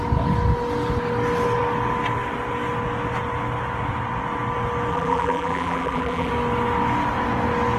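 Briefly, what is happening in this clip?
Outdoor central air-conditioning condenser units running: a steady hum over fan noise.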